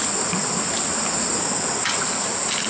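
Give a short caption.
Machete chopping green bamboo poles.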